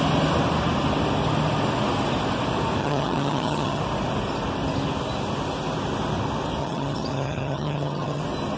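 City transit bus engine running as the bus drives off, over steady street traffic noise. Near the end the engine of a second bus grows louder as it approaches.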